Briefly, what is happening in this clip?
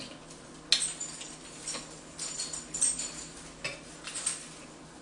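Forks clicking and tapping against plates while eating, in short scattered clicks, over a steady low hum.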